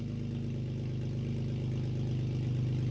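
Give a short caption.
2015 Jeep Wrangler JK's 3.6-litre V6 run with no muffler at all.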